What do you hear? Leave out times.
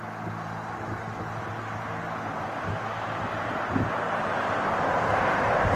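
Airbus A330 jet airliner on final approach, its engine noise growing steadily louder as it comes in low overhead.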